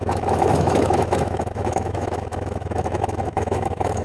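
BMW F800GS parallel-twin engine running steadily as the motorcycle rides along a gravel road, with many small clicks and knocks from the tyres and bike over the loose surface.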